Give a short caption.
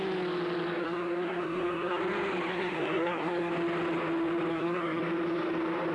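A pack of Formula Ford 1600 racing cars running hard, several Ford Kent 1.6-litre four-cylinder engines at high revs overlapping.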